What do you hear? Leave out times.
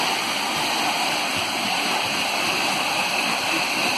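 Steady rushing of millstream water running through the mill's sluice channel and over stones, even and unbroken.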